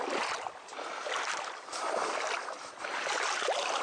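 Shallow marsh water being disturbed: irregular sloshing and splashing with rustles, as when moving through a marsh or working in the water.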